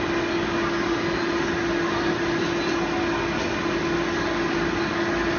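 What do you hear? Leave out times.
Electric pet-grooming blow dryer running steadily: a constant motor hum over rushing air.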